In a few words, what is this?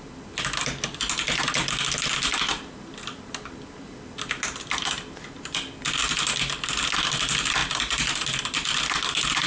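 keyboard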